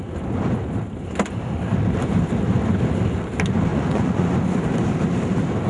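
Wind buffeting the camera microphone on an open boat: a steady low rumble, broken by three sharp clicks a couple of seconds apart.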